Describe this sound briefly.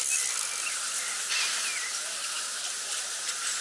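Outdoor park ambience: a steady high-pitched hiss with a few faint bird chirps and scattered sharp clicks, three of them standing out.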